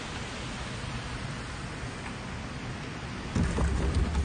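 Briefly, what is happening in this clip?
Steady rushing noise of wind and water around a kayak.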